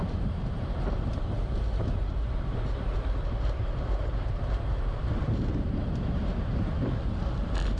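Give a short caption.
Steady rushing noise of a bicycle ride: wind on the camera microphone and rolling noise.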